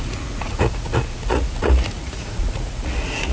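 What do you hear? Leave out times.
Fine steel nib of a PenBBS 489 fountain pen writing on paper, making a light scratching that comes and goes with each stroke and an occasional sharp tick. This is the nib's feedback, over a steady low hum.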